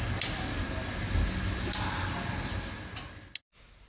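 Two sharp clicks about a second and a half apart over a low background rumble, then a third click near the end, after which the sound drops to near silence.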